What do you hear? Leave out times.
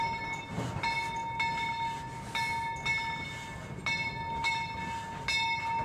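Narrow-gauge steam train on the move, a low rumble under a ringing tone that is struck again and again at a steady pace.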